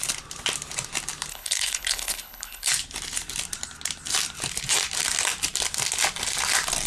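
Foil wrapper of a Panini basketball card pack crinkling as it is handled and torn open, with cards being shuffled; irregular crackles with a few louder crinkles.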